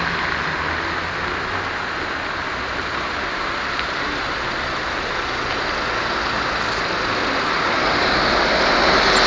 Reduty Ordona, Szczecin, Poland
Scene at the crossroad.